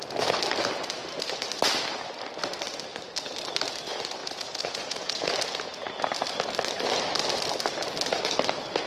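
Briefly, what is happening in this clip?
New Year's Eve fireworks going off close by: a dense, continuous run of firecracker cracks and bangs from rockets and batteries, with no pause.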